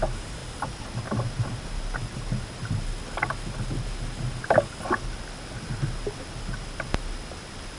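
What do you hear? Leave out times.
Water lapping and slapping against the hull of a Hobie Adventure Island sailing kayak.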